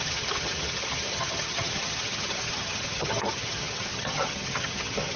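Vegetables sizzling steadily in a frying pan as they are stir-fried with a wooden spatula, with a few sharp knocks from the stirring.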